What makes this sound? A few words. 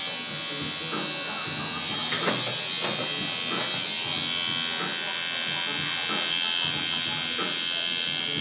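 tattoo machine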